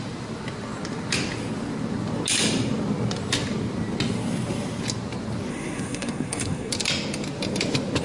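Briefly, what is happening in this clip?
Sparse sharp metallic clicks and taps as the Moulinette mincer's steel folding legs are handled and clicked into position on the workbench.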